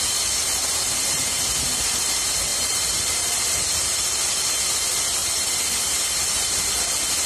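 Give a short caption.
Medium-velocity water spray nozzles discharging through an open deluge valve during a hydrotest, a steady loud hiss of water spray.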